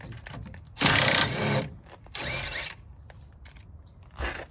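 Cordless impact wrench run in two short bursts, then a brief third, on the truck's front suspension, undoing the sway bar end link nut.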